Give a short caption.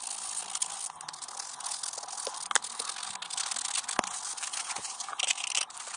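Sandpaper rubbed by hand over a small carved poplar fishing lure: a faint, steady scratchy hiss, with a few small clicks and taps.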